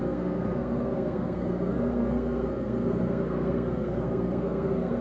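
Knee milling machine's motor and spindle running steadily, not cutting, while the knee is set for the final light pass. A steady hum with no cutting sound.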